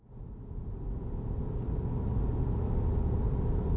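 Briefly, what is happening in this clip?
Road noise inside a moving car's cabin: a steady low rumble with a faint hum.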